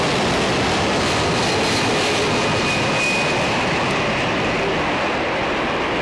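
Boeing 767-300ER jet airliner passing low overhead on final approach to land: loud, dense jet engine noise with a steady high whine.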